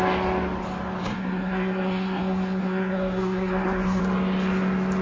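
A steady motor drone holding one constant pitch throughout.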